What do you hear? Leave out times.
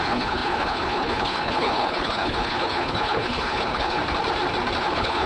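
Austin LD truck's engine running loudly and steadily.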